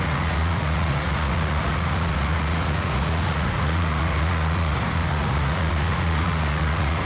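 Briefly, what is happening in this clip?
Piper Cherokee 140 in cruise flight: its four-cylinder Lycoming O-320 engine and two-blade propeller give a steady, unchanging drone. Heard from a camera on the wingtip, with a constant rushing noise over the drone.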